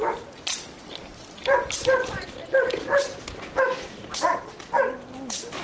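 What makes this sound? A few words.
goat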